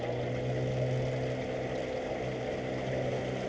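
Small boat's outboard motor running steadily at cruising speed, with the boat under way.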